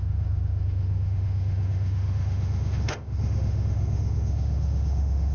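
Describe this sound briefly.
Vehicle engine idling steadily with a low, even rumble.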